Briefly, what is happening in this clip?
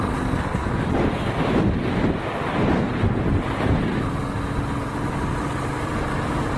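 Royal Enfield single-cylinder motorcycle engine running steadily at cruising speed, with wind buffeting the microphone.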